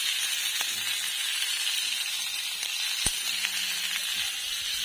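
Two small trevally sizzling on a hot ridged grill pan over a portable gas stove, now cooked through: a steady hiss with scattered crackles and one sharp pop a little past halfway.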